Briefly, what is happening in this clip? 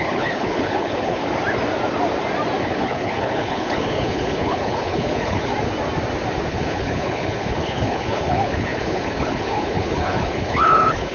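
Ocean surf washing steadily onto the beach, with faint distant voices and calls of many people in the water scattered through it.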